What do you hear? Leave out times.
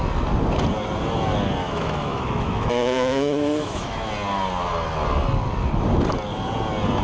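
Dirt bike engine heard close from the rider's helmet, revving up and down again and again as the rider opens and closes the throttle.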